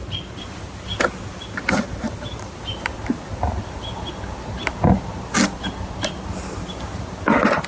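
Handling noise from a smartphone held while recording: scattered taps and knocks, as when it is tried and failed to be switched off, over a quiet background.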